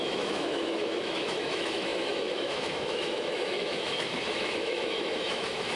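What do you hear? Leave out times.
A passenger train passes over an automatic half-barrier level crossing with its wheels clattering on the rails, while the crossing's warning bells ring steadily.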